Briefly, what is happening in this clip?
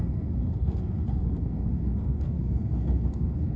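Airbus A330 cabin noise during the takeoff roll: jet engines at takeoff thrust and a steady, loud rumble from the runway.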